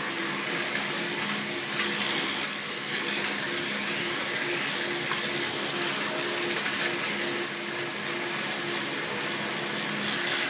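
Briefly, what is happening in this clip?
Round-stick machine running, its rotary cutter head turning square wooden blanks into round shovel and broom handles: a steady rushing whir over a constant hum.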